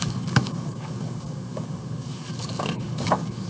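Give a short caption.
Pages of a large hardcover picture book being handled and turned: faint paper rustles and small taps.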